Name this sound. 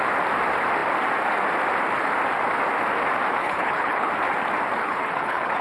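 audience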